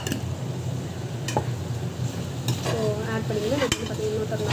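A perforated metal skimmer stirring onions and mushrooms that sizzle in hot oil in a metal pot, with the sharp clink of the spoon striking the pot several times.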